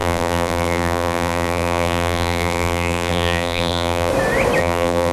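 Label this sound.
goldfinch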